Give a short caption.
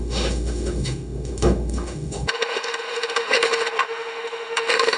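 A wooden spoon stirring thick, lumpy flour paste in a metal pot, with repeated small knocks and scrapes against the pot.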